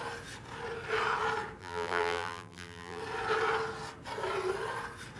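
Metal spoon scraping across the bottom of a cast-iron Dutch oven while stirring a thick, dark flour roux, in repeated strokes about a second apart.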